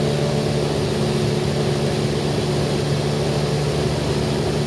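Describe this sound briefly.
Cessna 172R's four-cylinder Lycoming IO-360 engine and propeller running at a steady cruise setting, heard as a constant drone inside the cabin with airflow hiss over it.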